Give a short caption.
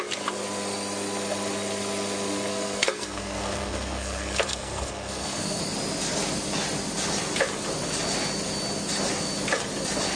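Automatic front-and-back self-adhesive labelling machine running: a steady mechanical hum of several tones, with occasional sharp clicks and knocks from the conveyor and labelling heads.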